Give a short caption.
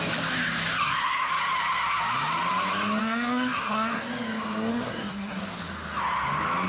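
Race car engines revving hard and dropping again and again.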